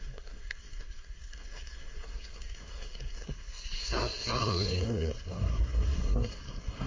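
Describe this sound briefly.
Muffled underwater water noise and gurgling.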